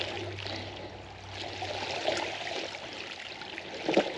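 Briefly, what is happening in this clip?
Bicycle tyres rolling through a shallow creek over a rock bed, with steady splashing and running water that rises and falls in surges.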